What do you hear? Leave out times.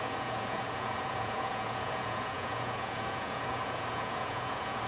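Steady, unchanging hiss with a faint steady hum underneath and no other sound.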